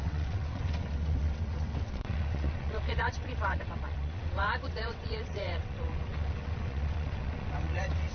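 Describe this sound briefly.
Motorhome built on an Agrale truck chassis, heard from inside the cab while driving: a steady low engine and road rumble.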